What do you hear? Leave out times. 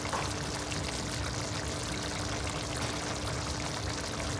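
Chicken afritada simmering in tomato sauce in a pan.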